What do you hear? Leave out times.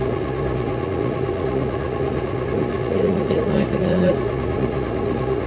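Electric potter's wheel motor running with a steady hum while wet clay turns on the wheel head.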